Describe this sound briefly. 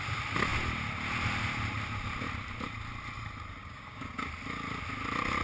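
Motocross bike engine under riding load, revving up hard and easing off again and again as the throttle is opened and closed around the dirt track.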